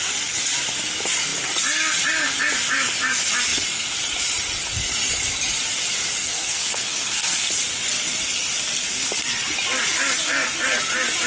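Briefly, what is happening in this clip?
Fish and prawn curry sizzling in an aluminium pot over a wood fire as it is stirred with a wooden spatula.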